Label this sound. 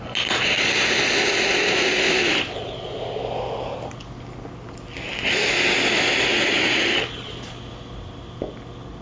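vape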